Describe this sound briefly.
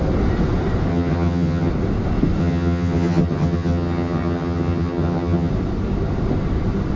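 Kintetsu 3200 series electric train running, heard from inside the car: a steady heavy rumble of wheels on rail.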